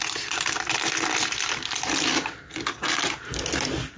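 A crinkly foil blind-bag wrapper rustling and crackling in the hands as it is pulled open and the figure taken out. The sound comes in irregular bursts, with a louder crackle about three seconds in.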